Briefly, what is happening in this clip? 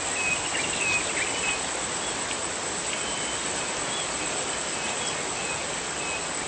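Insects trilling in a steady, high-pitched drone.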